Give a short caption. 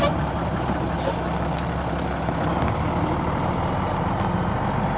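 1994 Mack CH613 truck tractor's diesel engine running as the truck drives around a gravel yard, its note shifting with throttle.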